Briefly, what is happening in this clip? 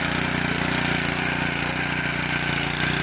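Honda FJ500 power tiller's GX160 four-stroke engine running steadily under load while its rotary tines till the soil.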